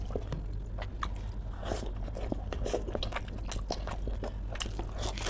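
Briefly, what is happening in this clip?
Crisp pani puri shells being cracked open with the fingers and crunched and chewed, in a quick run of short crisp cracks.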